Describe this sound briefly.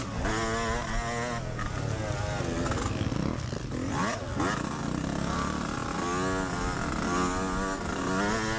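Yamaha YZ125X two-stroke motocross engine revving hard while racing. Its pitch climbs and drops again and again as the rider accelerates, shifts and backs off.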